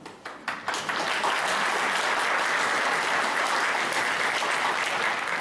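Audience applauding: a few scattered claps first, swelling within about a second into full applause that dies down near the end.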